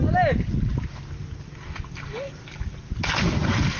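A person jumping from an overhanging tree branch into estuary water: one loud splash about three seconds in, with spray running on to the end.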